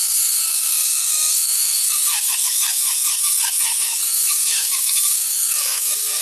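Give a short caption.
Angle grinder with a wood-carving disc grinding out the inside of a wooden bowl, sped up, so it gives a high whine that wavers and swoops in pitch as the disc bites and eases off.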